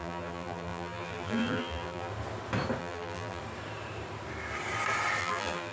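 Kitchenware handled on a counter: two sharp knocks about a second in and another about two and a half seconds in, then a ceramic plate clinking as it is set down near the end, over a steady low hum.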